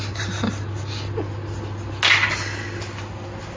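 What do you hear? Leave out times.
Espresso portafilter and plastic tamper being handled.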